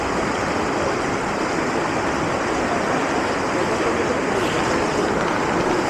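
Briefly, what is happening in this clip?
Steady rush of flowing water, even and unbroken.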